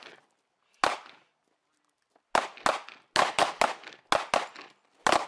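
Several handguns firing single shots at an irregular pace from a line of shooters: a few spaced shots at first, then a fast, uneven string of shots from about two and a half seconds in.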